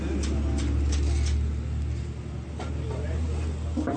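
A steady low engine drone, like a motor vehicle idling close by, under background voices and a few light clicks.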